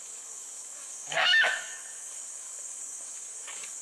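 A wounded Timor deer gives a single short, honking distress call about one and a half seconds in.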